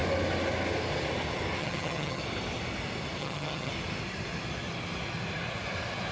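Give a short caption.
Siemens Vectron diesel locomotive passing close by at the head of a long freight train.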